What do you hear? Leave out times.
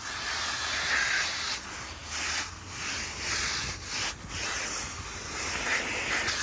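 Vacuum cleaner running with its crevice nozzle working over a fabric car seat: a steady suction hiss that rises and falls as the nozzle moves against the cloth.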